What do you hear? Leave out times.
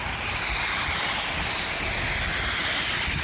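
Steady hiss of vehicle tyres on a wet road.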